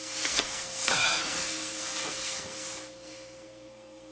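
Hammock fabric rustling, with a few light knocks, as a person climbs into the hammock and settles back. The rustle is loudest about a second in and dies away after about three seconds.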